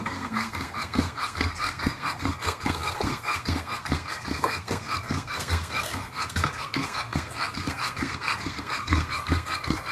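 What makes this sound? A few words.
dog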